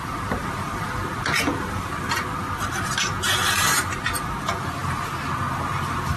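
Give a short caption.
Small clicks of glass bottles knocking against a plastic rack and each other.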